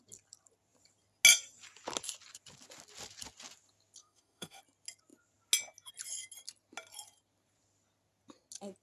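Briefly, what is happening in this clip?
A metal spoon clinking and scraping against a stainless steel bowl, with chewing between.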